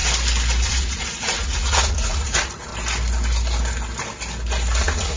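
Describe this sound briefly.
A plastic zip-top bag of raw egg mixture being squeezed and kneaded by hand, crinkling and squishing.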